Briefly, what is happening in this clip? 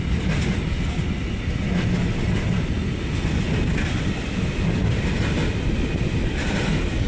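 Intermodal freight train's wagons rolling past: a steady rumble with the wheels clicking irregularly over the rail joints.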